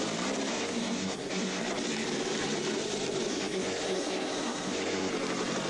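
Rally car engine running at low revs as the car moves off slowly, its pitch rising and falling a little under light throttle.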